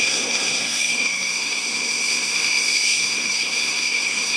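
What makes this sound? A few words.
jet engine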